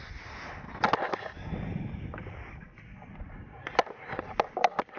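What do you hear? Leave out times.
Pulk sled being hauled over snow, its runners scraping and crunching, with sharp knocks from the rigid tow poles.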